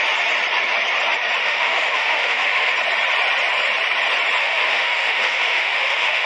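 A landslide: rock and soil pouring down a hillside, making a steady rushing noise with no breaks or separate impacts.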